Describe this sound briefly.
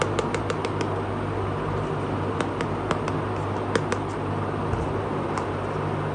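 Small hard plastic toy pieces clicking and tapping as they are handled and fitted together.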